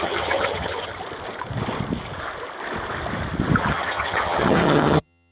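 Seawater rushing and splashing past a sailboat's stern-hung rudder and trim tab while under sail, swelling louder near the end and then cutting off suddenly.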